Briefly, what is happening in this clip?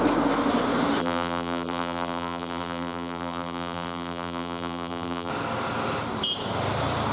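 Buses and trucks passing on a highway, engines running and tyres on the road.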